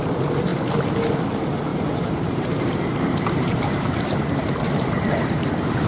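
Distant, steady low rumble of a Boeing 777-300ER's GE90 jet engines as the airliner rolls out after touchdown, mixed with wind on the microphone.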